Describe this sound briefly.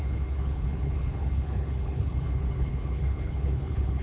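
Cessna 208's Pratt & Whitney PT6A turboprop engine and propeller, heard from inside the cabin as a loud, steady low rumble.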